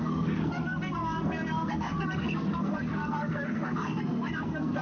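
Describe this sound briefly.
Tour boat's engine running with a steady low hum while voices talk over it.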